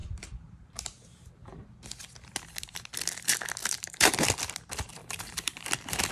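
A few soft taps of playing cards laid down on a pile, then a Magic: The Gathering collector booster pack's foil wrapper being torn open and crinkled by hand, a dense crackling from about two seconds in, loudest around the middle.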